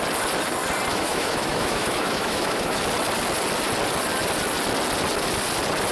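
Open motorboat running at speed: a loud, steady rush of wind and water noise.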